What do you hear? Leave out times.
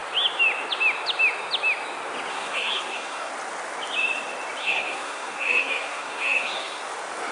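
Black woodpeckers calling faintly during an antagonistic encounter between two females: short, sharp calls in irregular clusters throughout.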